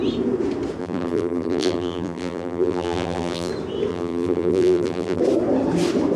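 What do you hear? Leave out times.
Homing pigeons cooing steadily in the loft.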